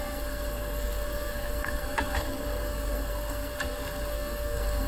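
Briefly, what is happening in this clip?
A handful of sharp, irregularly spaced clicks of a computer mouse, over a steady electrical hum.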